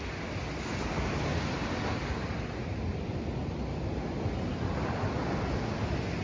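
Sea surf washing onto the shore, with wind buffeting the microphone.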